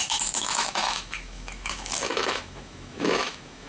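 A crunchy tortilla chip being chewed close to the microphone: a quick run of crackling crunches in the first second, thinning out to a few scattered crunches as it is chewed down.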